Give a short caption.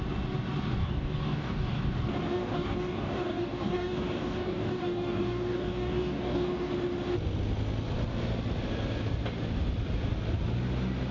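Diesel engines of farm tractors and a self-propelled forage harvester chopping maize.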